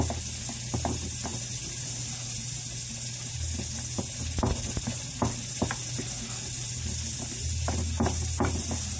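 Metal spoon clicking and scraping against a stainless steel mixing bowl while dumpling dough is stirred, a few sharper taps about halfway through and near the end, over a steady hiss.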